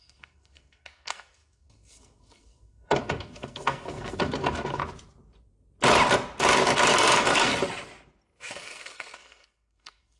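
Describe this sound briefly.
Hammer blows on metal, a quick run of about eight strikes.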